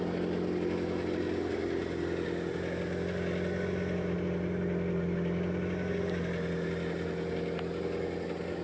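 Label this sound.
car engine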